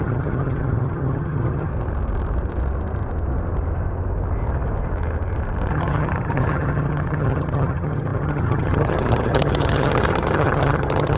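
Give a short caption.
SpaceX Falcon 9 rocket at liftoff and climb, its nine first-stage Merlin engines making a loud, deep, continuous rumble.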